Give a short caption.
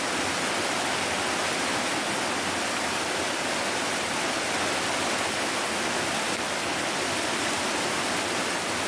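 Whitewater of a stream cascading and rushing over rocks, a steady, unbroken rush of water.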